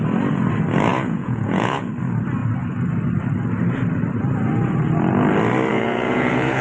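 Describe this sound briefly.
Two-stroke 125 cc underbone racing motorcycles revving hard as they pass, engine pitch rising and falling.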